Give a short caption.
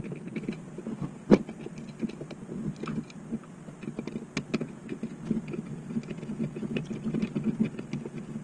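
Screws being turned in by hand with a screwdriver: a steady patter of small clicks and scrapes.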